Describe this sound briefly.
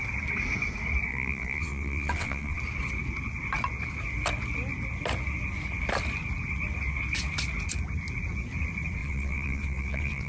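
Steady, high-pitched night chorus of calling frogs and insects.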